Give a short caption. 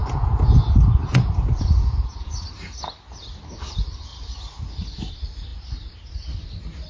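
Handling noise and a few sharp clicks as a USB cable is plugged in and handled.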